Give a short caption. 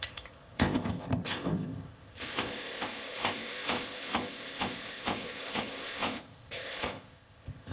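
Pneumatic trap turner being clamped onto a hopper trailer's trap drive with a few metal clunks.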